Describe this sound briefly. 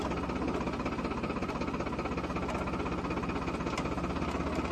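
Diesel tractor engine running steadily at idle.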